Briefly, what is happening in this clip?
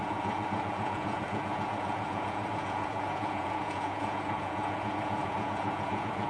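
Small metal lathe running steadily, a constant motor-and-gear hum with a whine, as a miniature twist drill in a drill chuck bores into the spinning workpiece.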